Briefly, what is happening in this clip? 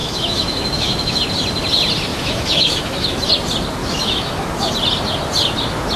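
Several garden songbirds chirping in quick, repeated short notes.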